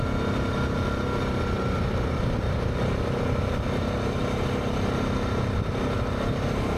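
Yamaha Grizzly 660 ATV's single-cylinder engine running at a steady cruising speed, a continuous drone with an even rushing noise over it.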